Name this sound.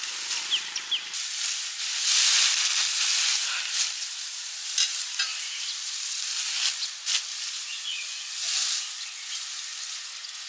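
sizzle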